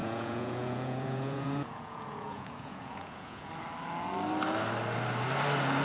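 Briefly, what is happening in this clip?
Toyota Celica's four-cylinder engine being driven hard, its pitch rising under acceleration and falling away as it slows, several times over. Its sound swells as the car comes close and fades as it moves off.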